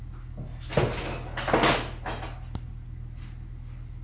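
Clatter and scraping of tools and parts being handled on a shop workbench: two loud bursts, about a second in and just under two seconds in, then a sharp click, over a steady low hum.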